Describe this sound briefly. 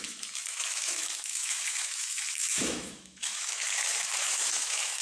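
Clear plastic packaging bag crinkling and rustling continuously as it is opened and a bendy tripod is pulled out of it.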